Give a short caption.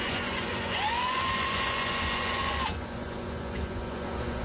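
Cordless drill boring into a steel pipe in several runs, its motor whine rising and dipping in pitch as the trigger and load change.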